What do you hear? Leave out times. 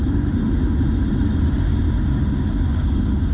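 Wind rush and engine noise of a police motorcycle riding at speed.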